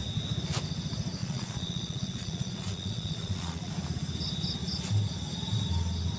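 Night insects chirring: a steady high-pitched cricket trill with a second, lower steady trill beneath it, and a short run of four chirps about four and a half seconds in.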